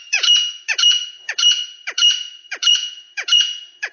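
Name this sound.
francolin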